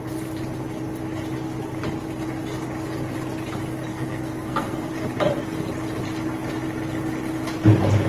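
A saucepan of pork and leaves bubbling on a gas stove, stirred with a spoon that clinks lightly against the pot a few times. The sound grows louder about seven and a half seconds in.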